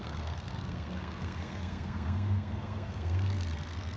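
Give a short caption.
Engines of several demolition derby cars running as they race around a dirt track: a steady low drone with a noisy wash over it.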